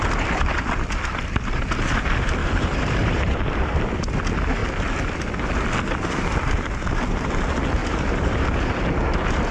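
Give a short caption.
Enduro mountain bike descending a rough, broken-up trail: a continuous noisy rumble of tyres and bike over the ground mixed with wind on the microphone.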